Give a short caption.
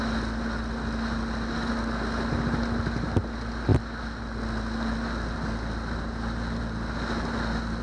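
Johnson 90 hp V4 two-stroke outboard running steadily, driving the boat along.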